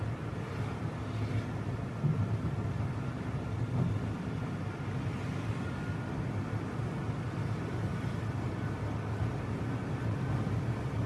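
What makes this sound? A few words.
bus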